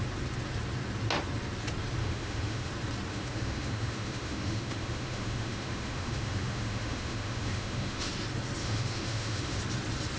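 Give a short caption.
Soy-and-sake braising sauce boiling hard on high heat in a frying pan around pork belly blocks.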